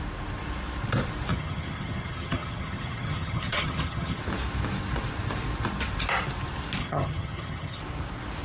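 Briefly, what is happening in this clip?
Light clicks and taps of an oral irrigator's small parts being handled, scattered through.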